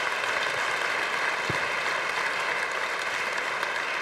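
Audience applauding, a steady, even clapping from many hands.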